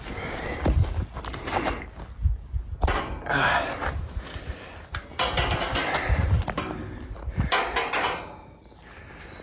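Irregular knocks, rattles and footsteps on gravel as a galvanised steel field gate is handled and passed through.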